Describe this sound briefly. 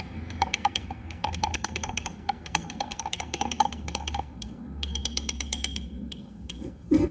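A thin stick stirring inside a small glass jar, clinking quickly and evenly against the glass as copper fungicide powder is dissolved in water.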